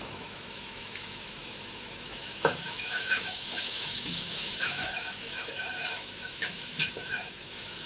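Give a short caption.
Grated carrot, leeks and green chilli sizzling softly in butter in a nonstick wok.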